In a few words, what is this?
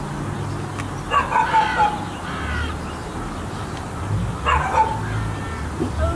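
child voice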